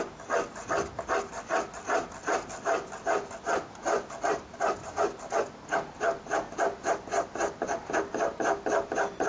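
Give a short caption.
Graphite pencil hatching on drawing paper.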